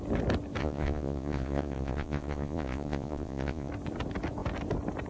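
Wind buffeting the microphone as a fishing boat runs across the water, with a steady low engine hum underneath.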